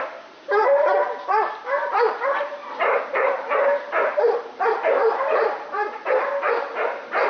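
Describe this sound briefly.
A dog barking over and over in runs of short, high-pitched barks and yips.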